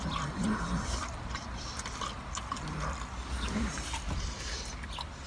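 A person chewing a mouthful of soft burger, with quiet wet mouth sounds and a few short closed-mouth hums; he takes another bite of the bun about four seconds in.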